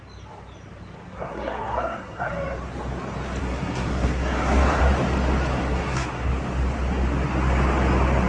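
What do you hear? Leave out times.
Chickens clucking in short calls.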